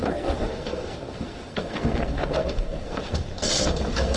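Sailboat sheet winch ratcheting with a rapid clicking of its pawls as a line is trimmed, with scattered knocks of gear in the cockpit. Two short rushes of hiss come near the end.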